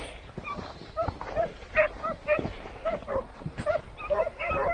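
A pack of Italian scent hounds (segugi italiani) giving tongue on the trail of a hare: many short, overlapping yelps, starting about a second in and coming thicker toward the end.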